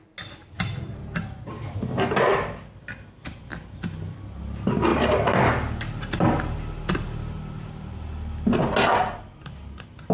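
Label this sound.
spanners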